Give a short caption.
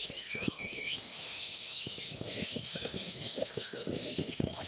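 Many caged birds chirping and squeaking at once in a dense, shrill, unbroken chorus, with scattered knocks and clatter beneath.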